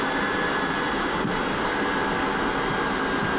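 Steady faint hiss with a light hum and no distinct work sounds, broken by one soft click about a second in. The hiss drops abruptly just before the end.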